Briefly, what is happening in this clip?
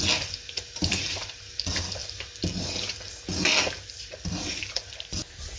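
Slotted metal spatula scraping and stirring semolina as it roasts in oil in a stainless steel pan, over a soft frying hiss. The scrapes come irregularly.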